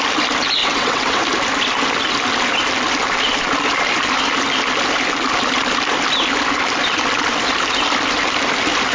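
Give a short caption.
Rushing stream water, a steady even hiss of rapids.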